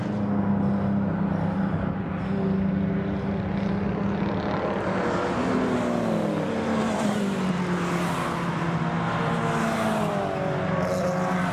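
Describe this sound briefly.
Race car engines running on a circuit, their pitch holding, stepping and climbing as the cars accelerate.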